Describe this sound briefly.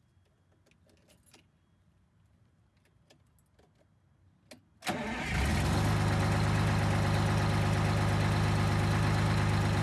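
Detroit Diesel bus engine cold-started from the rear engine bay: a few light clicks.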